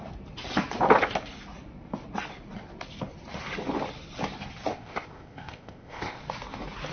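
Paper pages of a picture book being turned and smoothed flat by hand: several soft rustles and swishes.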